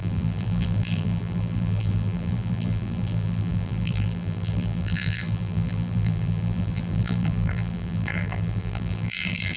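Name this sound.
glass lid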